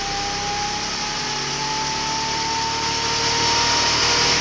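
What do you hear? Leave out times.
Bajaj Pulsar 220 DTS-i's single-cylinder four-stroke engine pulling under load on a chassis dynamometer.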